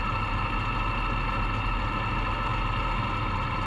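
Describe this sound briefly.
Dirt modified race car's V8 engine idling steadily with no revving, heard from inside the open cockpit.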